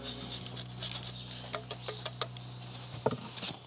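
Light, uneven scraping and ticking from a block of parmesan being grated on a flat hand grater, with one sharper click about three seconds in, all over a low steady hum.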